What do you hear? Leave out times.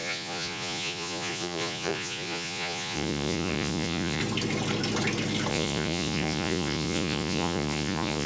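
Tap water running into a darkroom tray holding a black-and-white print, a steady splashing rush.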